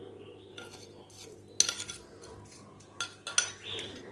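Metal spoon clinking against a ceramic bowl while scooping lemongrass salt: a few light, separate clinks, the sharpest about two seconds in.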